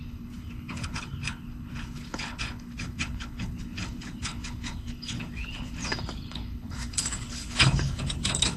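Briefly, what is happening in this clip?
Ratchet wrench clicking in runs while nuts are run down on a helper-spring U-bolt.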